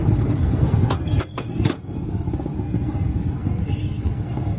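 Busy street din: a steady low traffic rumble with background chatter, broken by a quick run of sharp clicks or clatter about one and a half seconds in.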